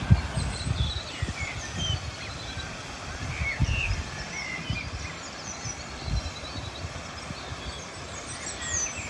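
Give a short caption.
Small birds chirping and trilling over an outdoor ambience.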